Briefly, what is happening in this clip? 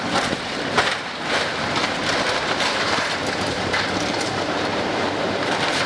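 Caterpillar 320C L hydraulic excavator demolishing a building: its diesel engine and hydraulics run steadily under a constant clatter and crunch of metal siding and debris being torn and dropped, with many sharp knocks and bangs.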